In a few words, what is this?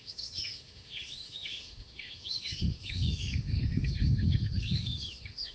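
bird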